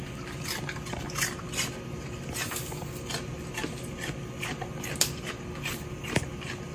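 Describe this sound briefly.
Yellow Labrador chewing celery: scattered, irregular crisp crunches over a low steady hum.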